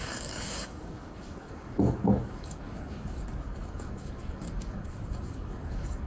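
A short hiss from an aerosol can sprayed through a red extension straw into the jack's head, lasting under a second. About a second later come two sharp knocks close together, the loudest sounds, followed by faint handling and rubbing of the metal part.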